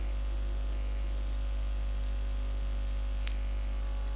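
A steady low hum with faint hiss beneath it, and a single faint click about three and a half seconds in.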